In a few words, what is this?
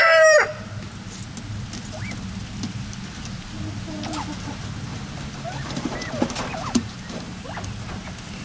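rooster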